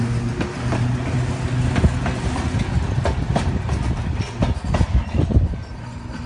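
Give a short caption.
Electric trolley car passing close by on the rails: a steady hum from its motors and gearing.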